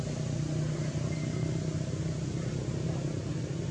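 Steady low drone of a running motor.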